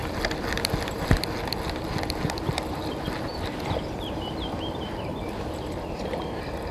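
Irregular light clicks and knocks over a steady low rumble, with a small bird chirping a few times about halfway through.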